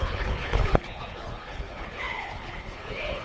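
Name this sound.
crowd voices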